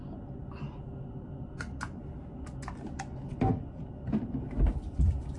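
Scattered light clicks and taps from a pump bottle of hand sanitizer being pressed and hands being rubbed together, with one sharp knock about three and a half seconds in and a few soft thumps after it.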